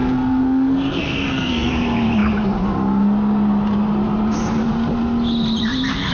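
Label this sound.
go-kart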